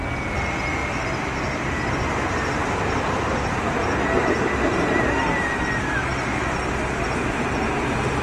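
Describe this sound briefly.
Road traffic noise: vehicles running past.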